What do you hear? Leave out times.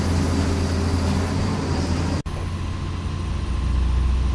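Radio-controlled model excavator working as it digs, giving a steady mechanical running sound of motors and gears.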